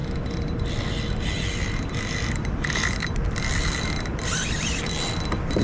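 A fishing reel working against a hooked snook: a mechanical whirring of its gears and drag that comes and goes in spells. A louder low knock comes right at the end.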